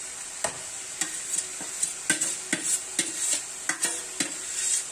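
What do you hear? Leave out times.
A steel spatula stirs and scrapes grated turnip in a metal kadhai, clinking against the pan many times over a steady sizzle of frying vegetables.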